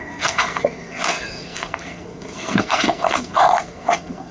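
Baby macaque crunching something in its mouth: a string of sharp, irregular crackles, loudest in two clusters a couple of seconds apart.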